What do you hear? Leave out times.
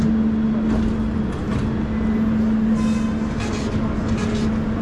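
Metro train running: a low rumble with a steady hum that drops out briefly a few times, and scattered clicks.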